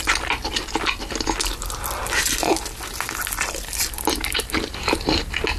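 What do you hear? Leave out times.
Close-miked eating: continuous biting, chewing and crunching of thin-crust pizza, many small crisp crunches in an irregular stream.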